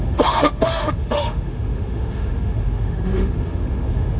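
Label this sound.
cough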